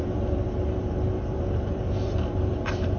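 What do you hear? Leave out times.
Steady low rumble and hum inside a stationary car.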